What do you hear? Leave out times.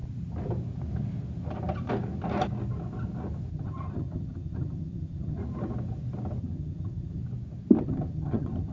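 Plastic Bruder toy garbage truck being handled and pushed on a carpet.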